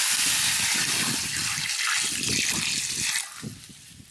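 Water poured in a steady stream into a steel wok of browned beef ribs, splashing into the pan as the braising liquid is added. The pouring fades out about three and a half seconds in.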